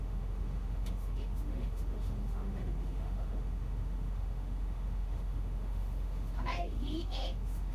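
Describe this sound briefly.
Steady low drone of a semi-truck cab at highway speed: engine and road noise heard from inside the cab.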